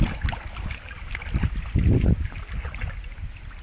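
Water splashing and sloshing as a pole is jabbed down into shallow water beside a wooden boat, with a run of irregular dull thuds, the heaviest about one and a half seconds in.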